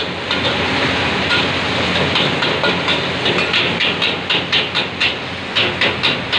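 Mee goreng frying in a steel wok over a high gas flame: a steady hiss and sizzle, with quick repeated clanks and scrapes of a metal ladle and spatula against the wok, busier in the second half.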